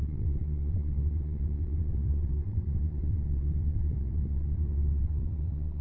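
Steady low road and tyre rumble heard inside the cabin of a Tesla Model Y driving at about 37 mph; as an electric car it has no engine note, so the rumble is tyres on asphalt.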